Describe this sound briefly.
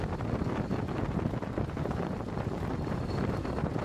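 Piper L-21 Super Cub landing on a grass strip, heard from inside the open-sided cockpit: the engine's steady drone under a rush of wind.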